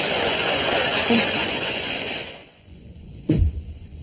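Steady rain falling, an even hiss that stops about two and a half seconds in. Then a quiet room, broken once by a soft thump.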